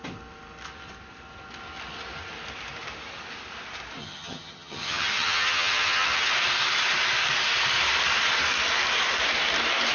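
HO scale model train running on its track: at first a faint hum with a few light clicks. About halfway through, a sudden, loud, steady hiss of rolling noise sets in and holds.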